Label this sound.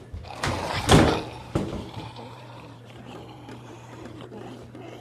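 door banging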